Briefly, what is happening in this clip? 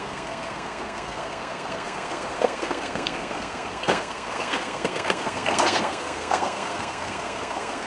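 River water rushing and splashing around a vehicle's tyres as it fords a rocky river crossing.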